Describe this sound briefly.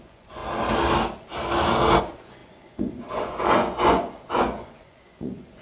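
A knife blade drawn through leather along a paper pattern: about nine short cutting strokes.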